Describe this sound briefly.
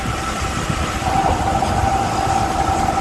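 Diesel railcar under way, heard from inside the passenger cabin: a steady low engine drone and running noise.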